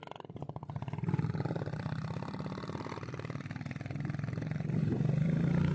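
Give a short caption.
Motorcycle engine running under way, heard from on the bike, a steady drone with fast pulsing.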